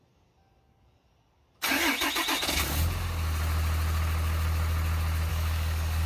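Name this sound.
diesel engine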